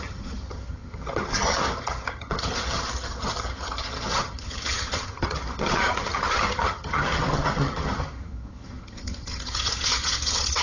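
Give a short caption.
Plastic wrapping on sealed hockey card boxes and packs crinkling and tearing as they are opened by hand, in repeated bursts with light clicks and knocks of cardboard.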